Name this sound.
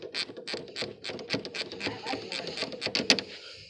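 ratchet wrench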